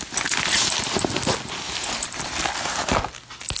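Handling noise from a handbag's contents: rustling with scattered light metal clicks as a keyring is set down and a shoulder strap with metal clasps is pulled out, with a couple of sharper clicks near the end.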